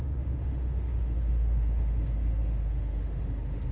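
Steady low rumble of a moving vehicle: road and engine noise.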